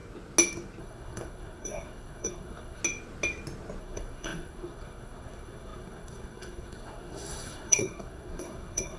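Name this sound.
spoon and bowl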